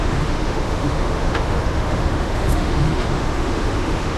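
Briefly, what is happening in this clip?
A boat's motor idling steadily, with a low rumble and hiss.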